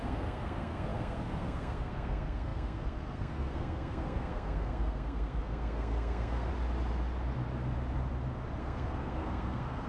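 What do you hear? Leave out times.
A vehicle in motion: a continuous loud rumble and running noise.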